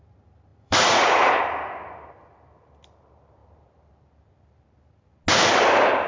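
Two shots from a Taurus 605 snub-nosed revolver firing .38 Special loads, about four and a half seconds apart. Each crack trails off over about a second and a half.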